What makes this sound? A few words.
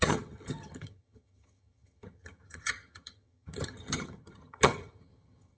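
coffee machine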